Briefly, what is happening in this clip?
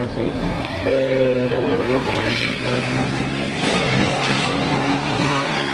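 Yamaha WR450F single-cylinder four-stroke motorcycle engine being ridden hard, its note rising and falling with throttle changes as the bike accelerates and slows through tight turns.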